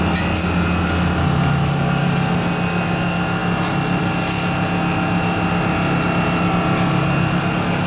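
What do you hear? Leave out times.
A heavy engine running steadily.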